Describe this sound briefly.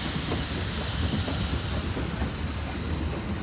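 Steam locomotive pulling away with its cylinder drain cocks open.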